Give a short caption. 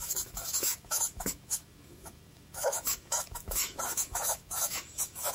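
Pen writing on the lined paper of a spiral-bound notebook: a soft, close run of quick scratching strokes.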